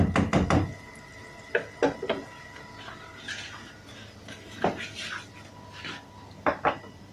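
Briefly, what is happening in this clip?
Kitchen utensils knocking and clinking as food is dished from a nonstick kadai into a glass serving dish.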